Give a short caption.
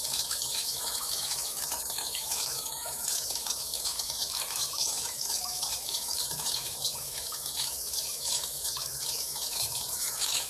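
Steel spoon stirring sugar and water in a stainless steel bowl, scraping and clinking irregularly against the bowl with the liquid swishing, as the sugar is dissolved into syrup.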